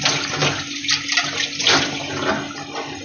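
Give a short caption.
Curry of eggplant and tomato simmering in an open karahi on a gas burner.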